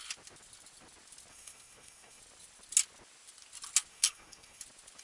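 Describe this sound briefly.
Scattered light metallic clinks and ticks from the engine hoist's chains and the engine's metal parts as the engine is lowered into the bay.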